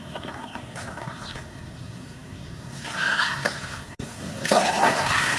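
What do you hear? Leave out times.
Water poured from a metal bowl into a metal pot of sea snails, splashing over the shells in two pours.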